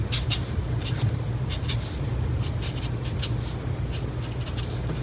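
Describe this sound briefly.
Stampin' Blends alcohol marker tip stroking across cardstock: faint, quick, irregular scratchy strokes over a steady low hum.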